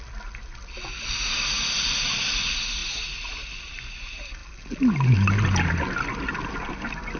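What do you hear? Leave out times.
Scuba diver breathing through a regulator underwater.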